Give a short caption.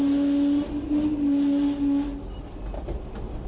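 Hong Kong double-decker tram running along its track, heard from inside the front of the car. A steady low hum cuts in and out several times.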